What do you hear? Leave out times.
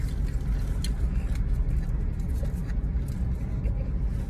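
Steady low hum of a parked car's idling engine, heard inside the cabin, with faint rustles and small clicks as food is handled and eaten.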